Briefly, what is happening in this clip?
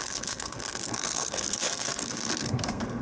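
Clear plastic wrapper on a pack of trading cards crinkling and rustling as it is pulled open.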